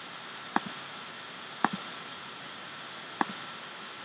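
Three computer mouse clicks, each a press followed quickly by a softer release, about a second or so apart, over a steady background hiss with a faint thin whine.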